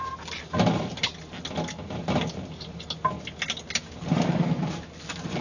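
Clothes hangers clicking and clinking on a wardrobe rail as garments are hung up, with rustling fabric in between.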